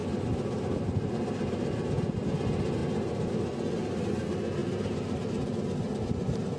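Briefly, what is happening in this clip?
Punni Grain Cruiser combine harvester at work in wheat.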